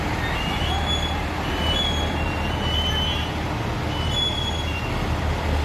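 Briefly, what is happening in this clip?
ACE 14XW pick-and-carry crane's diesel engine running with a steady low rumble, with a few short high chirps over it.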